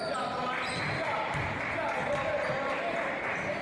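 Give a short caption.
Basketball dribbled on a hardwood gym floor, with sneakers squeaking and indistinct voices of players and spectators, all echoing in a large gym.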